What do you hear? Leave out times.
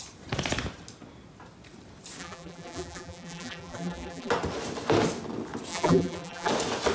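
Cardboard box rustling and crackling as a puppy bites and tugs at its torn flap, with scuffling of a cat and puppies.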